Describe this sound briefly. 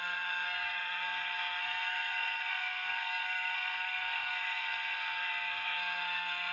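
Jett .90 two-stroke glow engine on an RC airplane running at high throttle with a high, steady whine, heard close up from a camera under the fuselage.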